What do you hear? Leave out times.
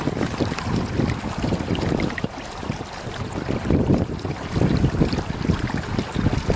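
Wind buffeting the microphone and water rushing along the hulls of a sailing trimaran kayak under way.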